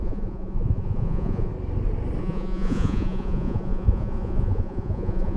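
Motorcycle riding along a road, its engine running steadily under heavy wind rumble on the rider's microphone, with a brief hiss about two and a half seconds in.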